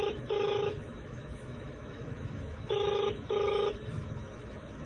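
Ringback tone of an outgoing mobile phone call, heard from the phone's speaker: a double ring ('ring-ring') at the start and again about three seconds in. The called phone is ringing but has not yet been answered.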